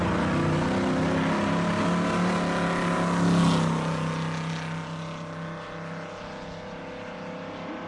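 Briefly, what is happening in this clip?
Drag-racing Ford pickup truck's engine at full throttle as it accelerates down the strip.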